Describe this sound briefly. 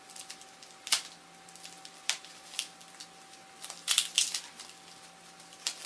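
Sticky tape and toilet paper crackling and rustling in short bursts as hands peel and unwrap the paper bundle around a potted plant.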